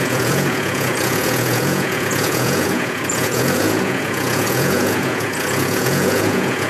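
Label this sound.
car engine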